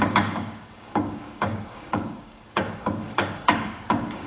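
Hand work with tools at a pickup's rear axle and driveshaft: a series of sharp knocks and clinks, about two a second, each ringing briefly.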